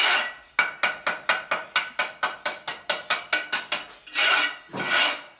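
Steel trowel working tile mortar on a concrete floor: a scrape, then a fast run of sharp, faintly ringing taps, about six a second for some three seconds, then two more scrapes.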